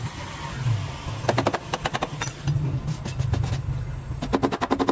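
Gas welding torch hissing steadily as it welds a patch into a rusted rocker panel, over a low steady hum. Two bursts of rapid sharp clicking cut in, about one and a half seconds in and again near the end.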